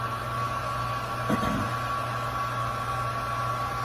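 A small electric blower motor running with a steady hum and hiss, and one brief short sound about a second in.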